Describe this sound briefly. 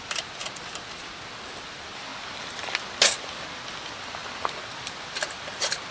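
Hands handling a metal hurricane oil lantern: scattered clicks, taps and a few sharper knocks.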